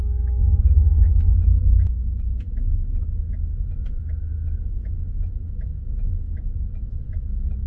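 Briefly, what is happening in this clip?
Steady rumble of city street traffic.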